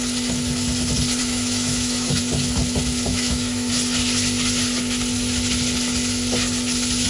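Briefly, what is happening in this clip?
Minced beef and sliced onions sizzling as they fry in oil in a pot, stirred with a silicone spatula that gives soft irregular scrapes and taps against the pan. A steady low hum runs underneath.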